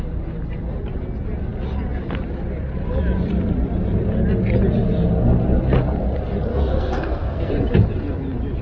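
Steady low wind rumble on the microphone, with faint voices of people in the background and a few scattered clicks.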